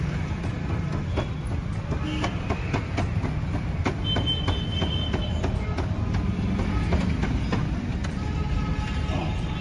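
Repeated light metallic clicks and clinks of hand tools as a mechanic unbolts the silencer and rear wheel of a Suzuki Burgman Street scooter, over a steady low rumble. A short high whine sounds about four seconds in.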